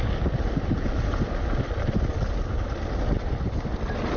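Wind buffeting the microphone over the low rumble of an electric mountain bike riding a rough, rain-soaked trail.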